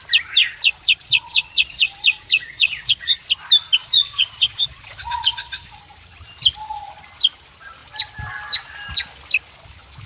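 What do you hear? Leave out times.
Kutilang sutra singing nonstop.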